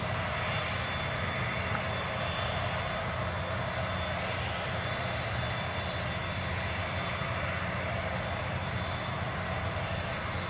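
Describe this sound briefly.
Aircraft turbine running steadily at idle: an even roar with a thin high whine, unchanging throughout.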